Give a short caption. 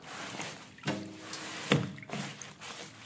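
Water sloshing and dripping in a steel wheelbarrow as a water-swollen polymer flood bag is lifted and pressed back down into it, with a few short knocks against the tub.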